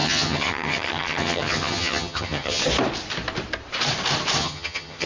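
Fast, irregular typing-like clicks from a computer terminal, several a second, with some louder ones scattered through.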